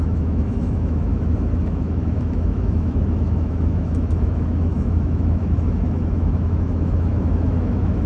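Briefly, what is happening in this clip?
Steady engine and road noise from a truck towing a car-hauler trailer, heard from inside the cab, with a constant low drone.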